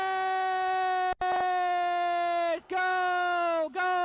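A football commentator's drawn-out celebratory yell at a goal: one long held cry of almost three seconds, then a second held cry that sags slightly in pitch at its end. A brief dropout cuts the sound about one and a half seconds in.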